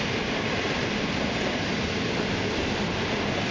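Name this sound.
freight train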